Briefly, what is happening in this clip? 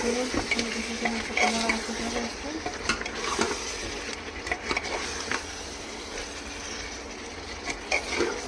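Mutton sizzling as it fries in oil in a pot while a spoon stirs it, scraping and knocking against the pot at irregular moments throughout.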